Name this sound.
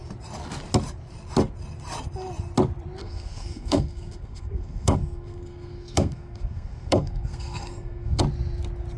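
wood chopping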